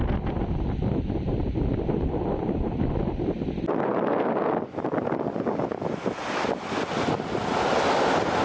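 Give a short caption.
Wind buffeting the microphone with a low rumble.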